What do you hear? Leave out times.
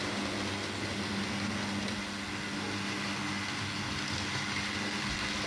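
N gauge model locomotive running on the track: the steady whirr of its small electric motor and the wheels rolling on the rails.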